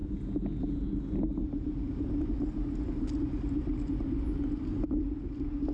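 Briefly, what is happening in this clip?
Wind buffeting a camera microphone on a moving bicycle: a steady loud rumble with light rattles and clicks from the bike rolling over the pavement.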